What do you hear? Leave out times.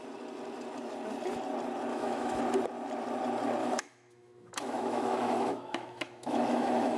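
Electric coin counting machine running.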